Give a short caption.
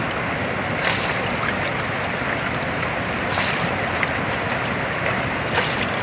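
Shallow river running over rocks, a steady rush of water, with occasional faint clicks and a faint steady high tone above it, while wooden gold pans are swirled in the water.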